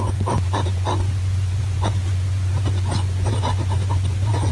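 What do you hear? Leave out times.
Glass dip pen scratching and ticking on grid paper in short, irregular strokes as cursive words are written, over a steady low hum.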